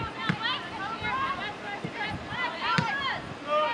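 People talking, several voices in conversation, with a couple of short sharp knocks, one about half a second in and one about three seconds in.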